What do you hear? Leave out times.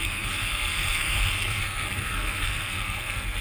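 Skis sliding over packed snow on a downhill run.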